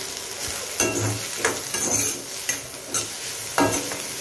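Chopped onions frying in oil in a kadhai, sizzling steadily, while a spoon stirs them and scrapes the pan about every half second.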